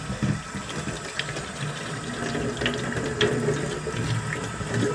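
Kitchen tap running and splashing onto a stainless-steel water-filter tank being rinsed and rubbed by hand in a stainless sink, with a few light knocks.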